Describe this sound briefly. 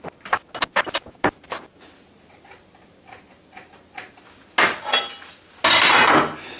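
Rubbing and scraping on a plywood floor as a template panel and a triangle square are handled and laid out.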